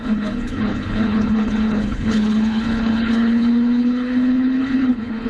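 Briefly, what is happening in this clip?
Citroën C2 R2 Max rally car's four-cylinder engine heard from inside the cabin, pulling hard at high revs.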